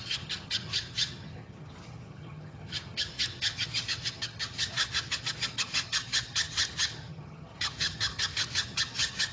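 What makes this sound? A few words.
spiderhunter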